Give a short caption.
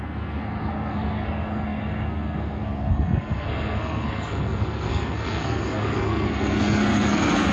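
Airliners passing low overhead one after another.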